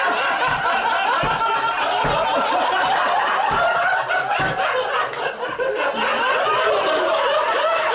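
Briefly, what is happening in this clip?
Audience laughing together, many voices at once, breaking out just after a punchline and carrying on loudly without a pause.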